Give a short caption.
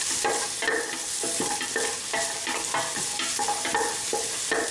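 Chopped onion sizzling in hot oil in a stainless steel pan, with frequent irregular clicks and scrapes of a utensil stirring against the pan.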